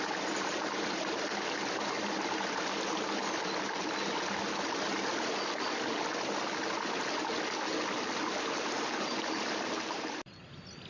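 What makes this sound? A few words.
stream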